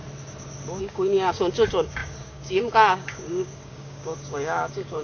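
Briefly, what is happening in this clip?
A person speaking Hokkien in short phrases over a steady, high-pitched insect chirr, typical of crickets, and a constant low hum.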